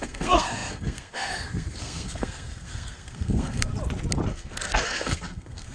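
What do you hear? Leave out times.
Mountain bike rolling over interlocking paving stones.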